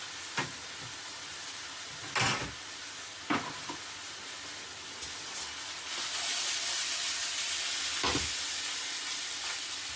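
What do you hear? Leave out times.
Braising steaks sizzling in a frying pan.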